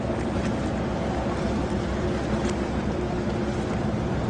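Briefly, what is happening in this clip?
Large sportfishing boat's inboard engines running steadily at low speed, a constant drone mixed with the hiss of water and wash along the hull.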